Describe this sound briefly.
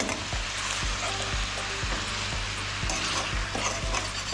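Curried lobster and trunkfish sizzling in a stainless steel frying pan while a slotted spatula stirs and turns it, with the spatula scraping and clicking against the pan now and then.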